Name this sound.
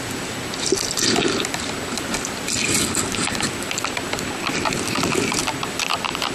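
underwater clicks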